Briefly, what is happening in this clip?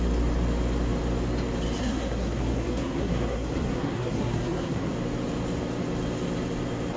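Steady whirring hum of electric fans and small motors from a Harman pellet stove and an electric heater running together off a battery power station near its maximum load.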